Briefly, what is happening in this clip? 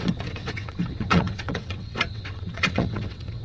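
Irregular clicks, taps and knocks of a hard plastic fuse box housing and its clips being handled and pushed into place in a Toyota Tundra engine bay, with a few louder snaps scattered through.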